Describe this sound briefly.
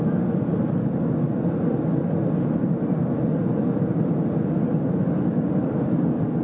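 Steady in-flight cabin noise of an Airbus A330-200 airliner: the even roar of engines and airflow heard from a window seat, with a faint steady hum running through it.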